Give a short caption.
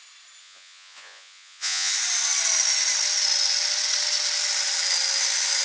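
Angle grinder driving a chainsaw adapter's chain through a log, its motor running with a steady high whine.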